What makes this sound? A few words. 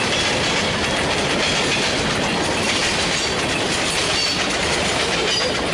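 freight train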